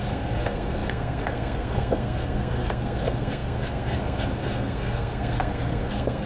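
A watercolor brush working over paper: soft strokes with scattered small ticks and clicks, over a steady low hum.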